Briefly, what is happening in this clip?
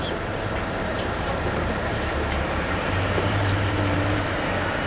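Heavy construction machinery running steadily, a low engine hum under a constant mechanical noise.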